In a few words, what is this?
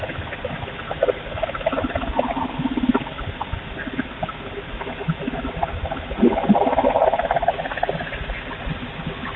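rustling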